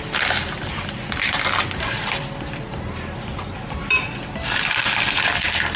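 A metal spoon scraping and clinking as powdered chocolate is scooped from a paper packet and tipped into a blender jar, with the packet rustling. One sharp clink about four seconds in, then a denser run of scraping and rustling near the end.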